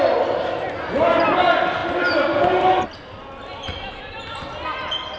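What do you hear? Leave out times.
A basketball being dribbled on a hardwood gym floor during a game, with spectators' voices carrying in the large gym.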